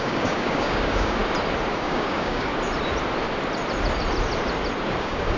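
Wind gusting on the microphone over a steady rushing hiss, with small birds chirping high above it, in a quick flurry about three and a half to four and a half seconds in.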